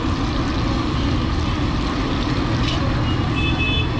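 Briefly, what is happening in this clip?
Samosas deep-frying in a large kadai of hot oil, under a steady low rumble like roadside traffic.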